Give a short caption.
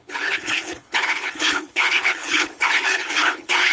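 A cow being milked by hand: milk squirting from the teats into a plastic bucket in rhythmic spurts, with a few brief pauses.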